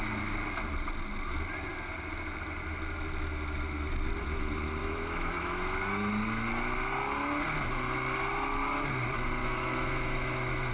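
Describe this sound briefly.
Honda CBR600RR's inline-four engine running under way, its pitch climbing and dropping several times as the bike accelerates, changes gear and slows, over a steady rush of wind.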